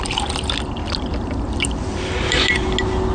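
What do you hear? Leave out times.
Water being poured into a camping stove's cooking pot, a soft trickle that builds slowly, after a few light clicks of handling.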